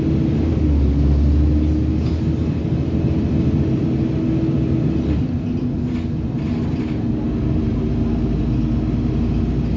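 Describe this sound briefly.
City bus heard from inside while it drives.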